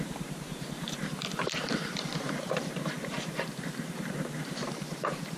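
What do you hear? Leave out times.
Handling noise from a Shimano baitcasting reel and fishing line: scattered small clicks and ticks.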